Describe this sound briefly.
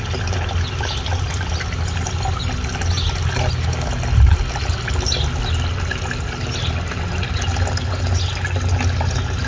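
Pump-fed water spilling steadily over a plastic pond waterfall spillway into the pond.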